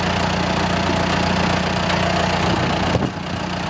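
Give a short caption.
John Deere tractor's diesel engine idling steadily, its mower PTO not yet engaged.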